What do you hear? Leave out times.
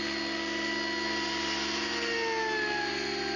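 Kasama Srimok 90 electric RC helicopter, 12-cell brushless, running: a steady rotor hum with a high motor whine.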